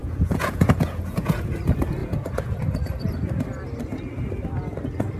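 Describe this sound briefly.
Hoofbeats of a show-jumping horse cantering on a sand arena.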